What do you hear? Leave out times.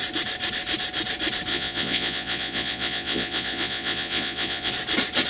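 Stuart Models 10V model steam engine running steadily on compressed air, with its valve timing freshly set. It makes an even, rapid train of hissing exhaust puffs.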